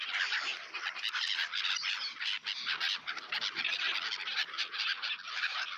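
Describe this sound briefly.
A close crowd of black-headed gulls calling and squawking without a break: the dense, overlapping chatter of a flock jostling for thrown bread.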